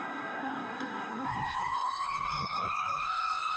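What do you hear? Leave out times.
Fire truck sirens in three successive clips.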